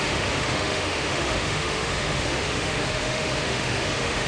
Rain-dry transition. In this recording, you can listen to a few cars and airplanes passing by and a couple of thunders. When the rain stops, someone starts to sweep the floor of their backyard.
Recorded with parabolic mic Dodotronic.
Zuid-Holland, Nederland, 26 July 2021, 19:00